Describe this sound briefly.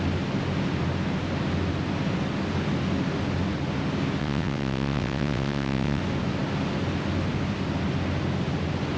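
Passenger ferry's engines running steadily at cruising speed, a constant low drone, with the propeller wash churning and rushing in the wake at the stern.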